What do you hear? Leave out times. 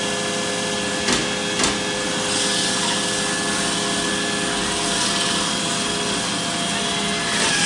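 iRobot Roomba i4 robot vacuum running on a hard floor: a steady motor whine and hiss with a few fixed tones.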